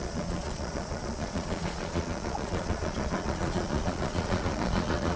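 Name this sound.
steam train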